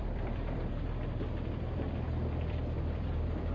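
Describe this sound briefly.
Engines heard from inside the cabs of farm machines.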